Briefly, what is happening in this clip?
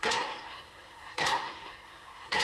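Pile driver hammering a pile.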